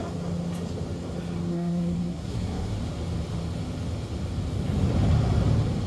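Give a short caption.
Automatic spray car wash heard from inside the car.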